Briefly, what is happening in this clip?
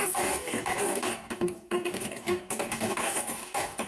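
Drink being mixed in a clear plastic pitcher.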